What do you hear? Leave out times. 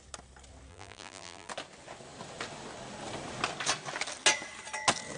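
Skateboarding on concrete: wheels rolling, rising and falling as the board speeds up and slows, broken by sharp cracks and knocks of board pops, landings and the board hitting the ground, a few of them ringing briefly.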